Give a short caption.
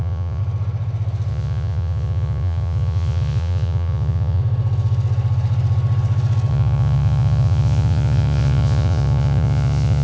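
Three diesel freight locomotives working hard at full throttle up a steep grade, a low, steady engine drone that grows steadily louder as they approach and peaks as the lead units pass.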